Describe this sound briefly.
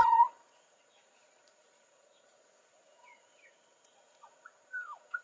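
A run of short rising-and-falling animal calls.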